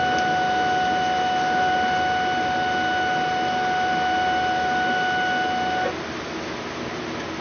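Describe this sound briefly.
CNC router carving plywood with a V-bit: the spindle runs steadily while a steady pitched whine rides over it as the machine moves through a cut.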